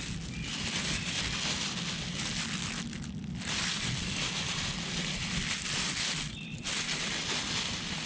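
Thin plastic dog waste bag crinkling and rustling as a hand scoops up a dog dropping through it and turns the bag inside out, with two brief pauses.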